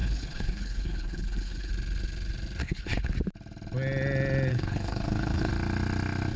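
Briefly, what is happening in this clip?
Motorcycle engine running as the bike rides along at low speed, with a steady low rumble of engine and wind.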